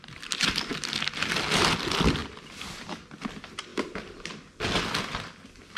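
Plastic wrapping film crinkling as it is handled and pulled off a robot vacuum cleaner, in irregular bursts with small clicks, loudest about one and a half seconds in and again near the end.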